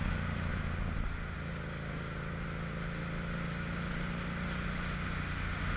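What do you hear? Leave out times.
Motorcycle engine running under way, with a steady rush of wind over it.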